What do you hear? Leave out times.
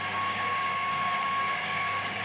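Electric food processor running steadily, whipping cream with cold milk and sugar, with a high motor whine.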